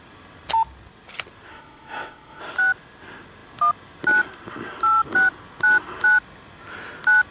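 Touch-tone telephone keypad being dialed: about eight short two-tone beeps in an uneven rhythm, with a few clicks of the handset and keys.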